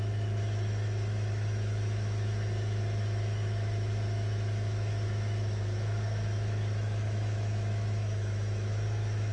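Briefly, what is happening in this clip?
Wood-Mizer bandsaw mill's engine running steadily at a constant speed, with a strong low hum.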